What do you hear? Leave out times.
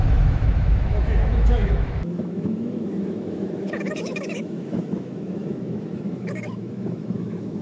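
Cabin noise of a car driving slowly.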